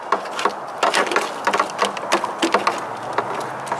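Microfiber cloth wiping the soapy, wet painted body panel around a Jeep Wrangler's tail-light opening: a run of short, irregular squeaks and scuffs in quick groups, one per wiping stroke.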